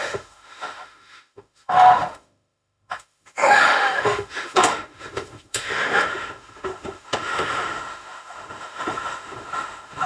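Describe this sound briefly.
Hand threading die in a die stock cutting a thread on a bronze rod clamped in a vise.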